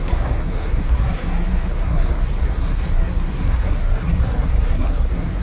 Meet, Sony PCM D50 + Soundman OKM II